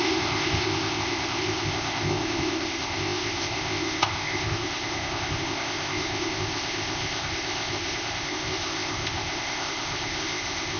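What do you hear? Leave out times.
Steady, unchanging hum of a fan motor with rushing air.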